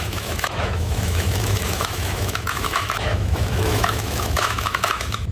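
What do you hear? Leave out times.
Hands crumbling, squeezing and pouring dry gritty red sand mixed with concrete powder in a basin: continuous dry crunching and crumbling, with grit and powder pouring back into the basin.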